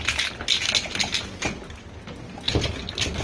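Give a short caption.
Quick runs of scratching and rustling clicks as puppies scramble on bedding in a plastic kiddie pool while a hand handles them.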